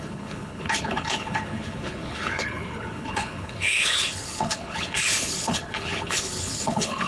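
A hand working the pump on the fount of a vintage Coleman 133 table lantern. There are scattered clicks and a few short hissing rubs, the loudest about three and a half seconds in.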